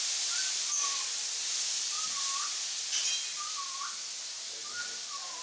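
Rose-ringed parakeet whistling: a short note that dips and then rises, repeated about once a second, with a few sharp high chirps, over a steady hiss.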